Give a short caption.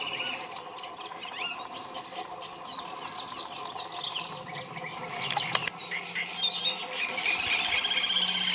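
Wild birds calling and singing together, a mix of short chirps and trills.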